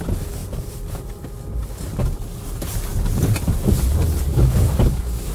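Lada Niva 1.7's four-cylinder petrol engine running as the car rolls and jolts over rough, frozen off-road ground. The low rumble gets louder about halfway through, with several knocks from the bumps in the second half.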